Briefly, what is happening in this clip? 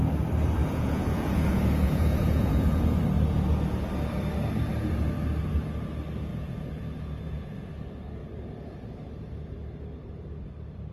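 Northern Class 158 diesel multiple unit departing under power.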